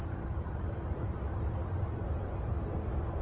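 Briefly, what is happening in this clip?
Wind buffeting the microphone: a steady low rumble with no distinct events.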